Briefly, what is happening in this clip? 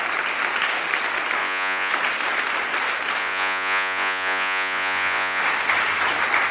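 Audience applauding in a large hall.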